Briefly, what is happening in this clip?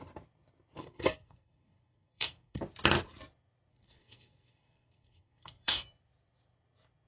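Scattered clicks and metallic clinks of small parts being handled: screws coming out of a cheap LED floodlight's front frame, a screwdriver set down, and the metal frame and glass front being worked loose.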